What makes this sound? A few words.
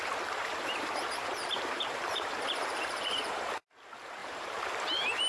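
surf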